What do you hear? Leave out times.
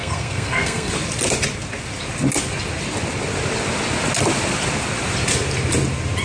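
Hornbills feeding from plates: scattered sharp knocks and clacks of bills on the plates, about six in all.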